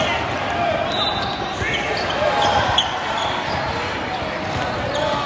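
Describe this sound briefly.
Basketball game play in a large gym: sneakers squeaking on the court, the ball bouncing now and then, and players' and coaches' voices echoing in the hall.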